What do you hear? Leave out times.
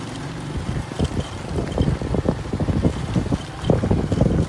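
A vehicle travelling along a road: a steady low rumble with irregular knocks and thumps throughout.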